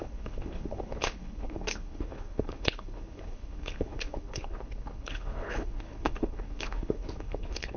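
Close-miked eating of a creamy dessert cake from a spoon: a quick, irregular string of sharp wet mouth clicks and chewing sounds over a faint low hum.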